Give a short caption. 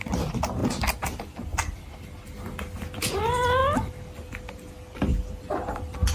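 Cats sucking milk from a small pet nursing bottle.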